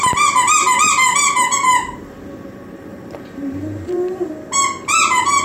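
Rubber squeaky dog toy squeezed over and over: a quick run of squeaks, about five a second, for about two seconds, then a pause and a second run near the end.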